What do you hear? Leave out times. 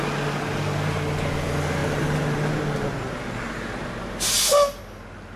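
Orion VII hybrid-electric city bus straining to climb a snowy hill with little grip: its drivetrain revs up and eases off several times.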